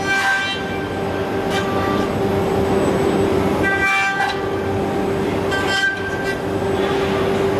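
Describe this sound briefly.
Six-axis industrial robot cell cutting and finishing a car dashboard.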